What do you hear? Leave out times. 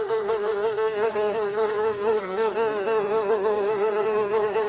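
Housefly wings buzzing continuously, a steady drone whose pitch wavers slightly.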